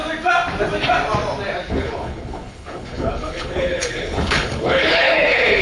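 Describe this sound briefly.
Shouting voices of spectators and corners at an amateur boxing bout.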